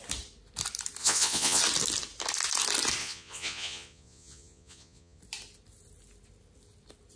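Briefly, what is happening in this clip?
Hands crinkling and rustling plastic packaging in bursts, with short quiet pauses between them.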